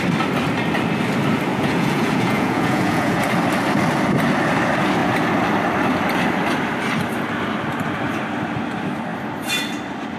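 Railway passenger coaches rolling past with a steady wheel clatter, and a sharp knock about four seconds in. The sound slowly fades as the tail of the train, a trailing diesel locomotive, goes by, with a brief high squeal near the end.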